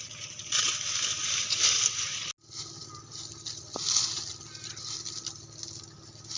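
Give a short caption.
Dry dead leaves crunching and rustling underfoot and foliage brushing as someone moves and gropes through leaf-littered undergrowth: an irregular crackling, with two abrupt breaks.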